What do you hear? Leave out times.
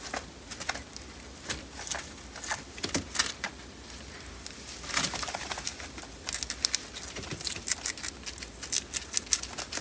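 Guinea pigs moving about on a paper pad and chewing parsley stems: faint scattered clicks, patters and rustles.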